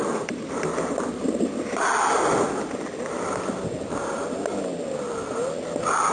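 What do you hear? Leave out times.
Engine of an RC scale Nieuport 28 biplane running at low throttle as the model rolls out and taxis across grass, its pitch wavering up and down. A few short rushes of noise and sharp clicks come through.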